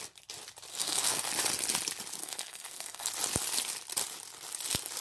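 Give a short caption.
Clear plastic bags of diamond painting drills crinkling as they are handled, with a few sharp clicks.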